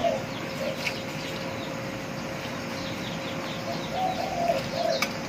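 A dove coos a short phrase of a few notes right at the start, and again about three and a half seconds in, over faint chirping of small birds.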